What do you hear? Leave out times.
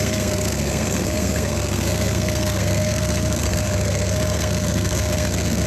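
Mannan King chainstitch embroidery machine running steadily while sewing moss stitch, with a constant whine over its rapid needle clatter.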